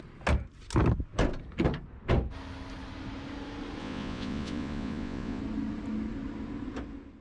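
A handful of sharp clicks and knocks as the Dacia Spring's front charging-port cap and flap are closed. Then, about two seconds in, a steady low hum with tyre noise as the small electric car pulls away across the paving; it cuts off suddenly near the end.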